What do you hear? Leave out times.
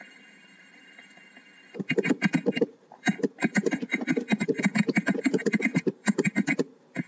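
Rapid typing on a computer keyboard, a quick run of key clicks.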